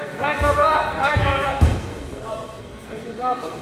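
Loud shouting voices, pitch rising and falling, over three dull thumps in the first two seconds, the sound of judoka stepping and landing on the tatami mats during a grappling exchange; a shorter call follows near the end.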